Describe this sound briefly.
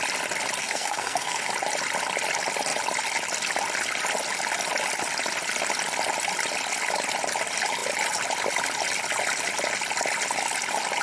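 Small forest creek running over rocks: a steady, unbroken rush of flowing water with many fine splashes.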